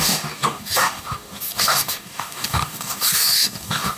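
A pug's short, irregular snorts and breaths as it roots in its fabric dog bed for its toy, with a louder hissy breath near the end.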